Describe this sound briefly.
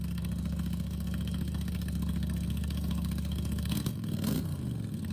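Honda Shadow 600's V-twin engine starting and idling, with a few short throttle blips.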